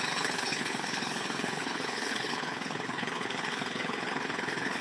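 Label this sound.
jackhammer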